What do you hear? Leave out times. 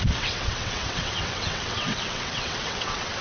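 Outdoor ambience.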